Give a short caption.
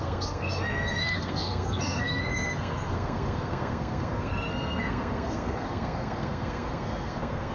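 Adult bald eagle giving repeated high, chirping warning calls in series.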